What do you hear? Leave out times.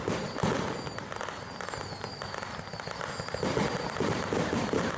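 Dense barrage of firecrackers and ground and rooftop fireworks.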